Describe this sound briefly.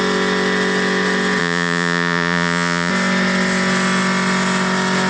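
Haas VF4 CNC vertical mill cutting a metal part with a 3/4-inch four-flute end mill.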